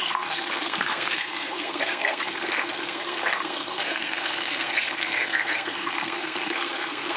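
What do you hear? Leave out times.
Water splashing steadily as it is poured over climbing perch in a steel colander and the fish are rinsed by hand, with small knocks and clinks through it.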